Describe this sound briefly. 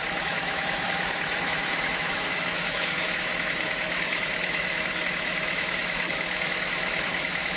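Band sawmill running with no cut under way: its drive and free-running blade make a constant machine hum with a steady high whine that holds one pitch throughout.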